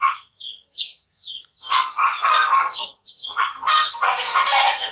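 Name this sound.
macaque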